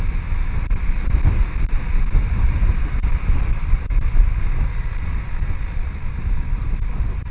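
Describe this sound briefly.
Riding a motorcycle in traffic: wind buffeting the microphone over engine and road rumble.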